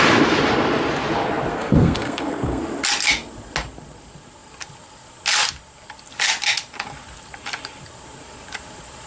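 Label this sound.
rifle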